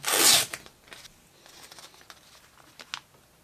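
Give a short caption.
Masking tape rustling, crinkling and tearing as it is pressed and smoothed onto a pistol grip, in scattered short scrapes.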